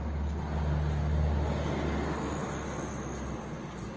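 Low rumble of a passing motor vehicle that comes in at the start and fades away near the end.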